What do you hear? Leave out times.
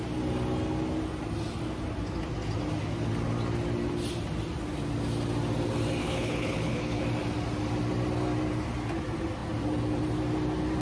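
Tuk-tuk engine running under way, its pitch stepping up and down as it speeds up and eases off, over steady wind and road noise.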